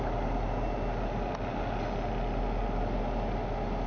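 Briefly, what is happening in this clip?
Diesel locomotive engines running with a steady drone, from a pair of light locomotives moving on the line.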